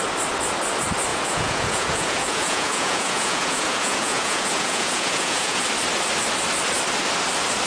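Steady outdoor hiss of wind over the shore and through the trees, with insects chirping faintly high up at about three or four chirps a second.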